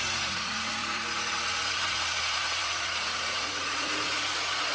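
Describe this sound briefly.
A power tool running steadily while cutting into wood, its pitch wavering slightly as the load changes.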